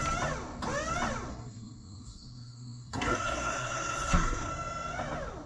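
Wood-Mizer sawmill's hydraulic system whining in spurts as the log turner and clamp are worked. The pitch sags and rises as each control is pushed and released, with a pause in the middle, then a longer steady run with one sharp knock. The mill's engine runs underneath.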